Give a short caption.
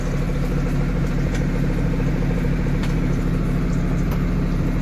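Steady low machine hum, like an electric motor or fan running.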